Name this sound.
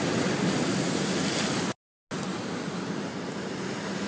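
ocean waves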